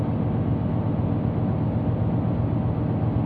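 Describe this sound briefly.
Diesel engine of a Mercedes-Benz Citaro C2 Euro 6 city bus running with a steady drone, heard inside the passenger cabin.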